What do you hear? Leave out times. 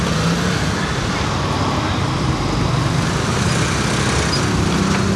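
Steady street traffic noise, motor vehicles running past.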